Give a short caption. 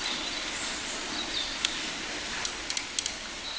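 Scattered sharp clicks and taps of hard plastic toy parts being handled, and a toy screwdriver fitting the wheel screws of a plastic toy cement mixer truck, over a steady background hiss.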